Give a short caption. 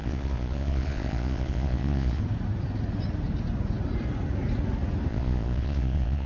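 Engine of the vehicle carrying the camera running steadily at cruising speed, a constant low hum with road and street traffic noise around it.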